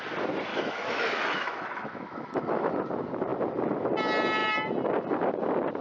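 Rushing noise of a passing ICE high-speed train, with wind buffeting the microphone. About halfway through, an approaching ICE gives one short, steady horn blast lasting under a second.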